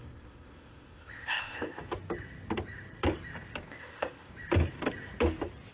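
A goat's hooves tapping and knocking on a car's metal hood as it steps and shifts about, a scattering of single sharp knocks, the loudest about five seconds in.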